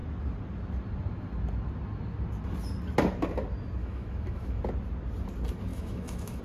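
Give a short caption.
Cardboard product boxes being handled on a stack, giving a few sharp knocks and rustles.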